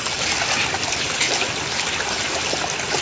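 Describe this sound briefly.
Shallow water trickling steadily through a cut in a mud bank, with small scattered clicks and splashes from hands working in the wet mud.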